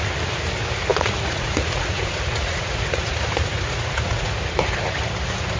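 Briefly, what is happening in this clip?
Rain falling steadily, with scattered louder drops tapping at irregular moments.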